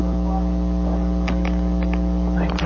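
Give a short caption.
Steady electrical mains hum with a ladder of overtones.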